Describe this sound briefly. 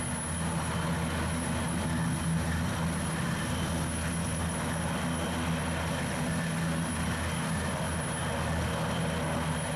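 NH90 military helicopter's twin turboshaft engines and rotors running steadily on the ground, a steady high whine over a low hum.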